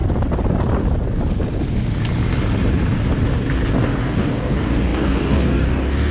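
Yamaha Ténéré 700's parallel-twin engine running under throttle, heard from on board with wind buffeting the microphone.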